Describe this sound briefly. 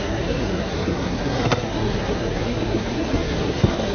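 Steady low rushing noise of wind buffeting the microphone over the water sounds of a kayak being paddled.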